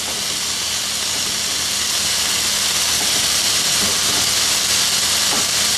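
Marinated paneer cubes sizzling in ghee in a nonstick pan: a steady hiss that grows slowly louder.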